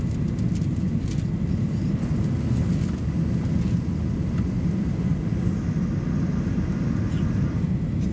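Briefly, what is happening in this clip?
Steady low roar inside the cabin of a Boeing 737 Next Generation jet climbing out after takeoff: its CFM56-7B turbofan engines at climb power and air rushing past the fuselage.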